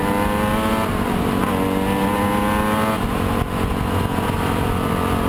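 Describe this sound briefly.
Motorcycle engine under way, accelerating through the gears: its pitch climbs, drops back at each shift and climbs again, over and over.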